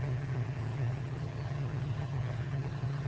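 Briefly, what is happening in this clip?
Engine of a slowly moving vehicle running steadily, a constant low hum that does not change pace.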